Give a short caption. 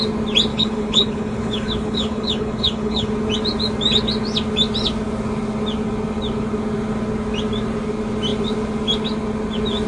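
Chicken chicks peeping in runs of quick, high, falling peeps, over the steady hum of the incubator's fan.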